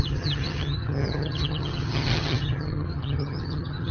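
Songbirds chirping and singing, a steady run of short high chirps with a quick trill about one and a half seconds in, over a steady low rumble. A brief rustle comes just after the middle.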